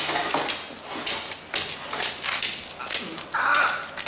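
Footsteps and handling noises of men entering a room with furniture: a run of irregular clicks and knocks, with a brief louder sound about three and a half seconds in.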